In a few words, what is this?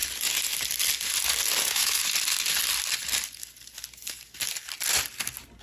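plastic bag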